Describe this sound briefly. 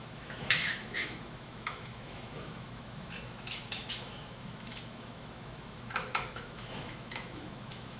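Screwdriver tips clicking and scraping against a metal snap ring as it is worked around into its groove in a waterjet pump's hydraulic seal cartridge.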